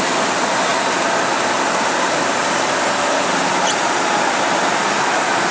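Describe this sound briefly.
Steady road noise of a car driving in traffic: an even hiss of tyres and rushing air, with no marked changes.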